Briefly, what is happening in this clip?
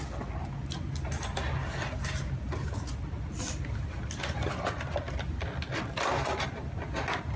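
Clear plastic packaging and small plastic doll accessories being handled: scattered clicks and crinkles.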